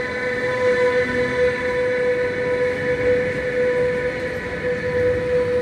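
Commuter train pulling out of an underground platform, giving a steady high whine under a rumble of wheels and running gear.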